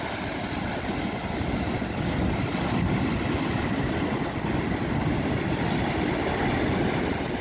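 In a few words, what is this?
ocean surf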